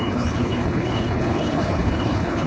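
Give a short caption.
Level crossing warning bells ringing steadily and repeatedly, over the low running of a Spirit of Queensland tilt train's diesel power car as the train comes through the crossing and draws to a stop.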